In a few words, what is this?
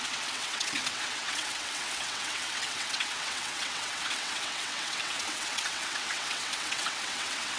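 hiss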